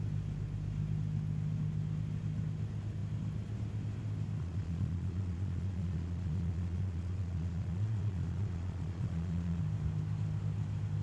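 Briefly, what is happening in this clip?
1955 Ferguson TO35 tractor's engine running under load as it powers a snowblower through wet snow: a steady, low drone.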